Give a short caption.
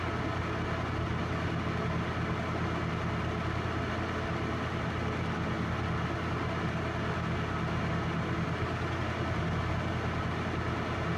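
Film projector running with a steady mechanical hum, unchanging throughout.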